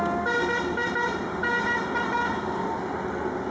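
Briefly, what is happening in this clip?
Several short horn blasts in quick succession.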